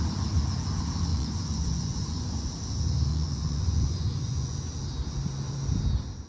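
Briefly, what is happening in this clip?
Steady high-pitched chirring of insects on a summer evening lawn, with a low rumble underneath.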